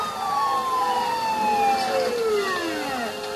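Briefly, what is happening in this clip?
Emergency-vehicle sirens wailing in a film soundtrack played through a television.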